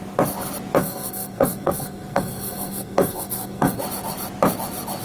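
Marker pen writing on a whiteboard: a string of short, irregular strokes and taps as letters are drawn, faint against room tone.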